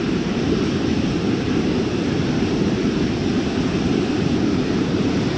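Steady rush of ocean surf breaking and washing up the beach, with wind rumbling on the microphone.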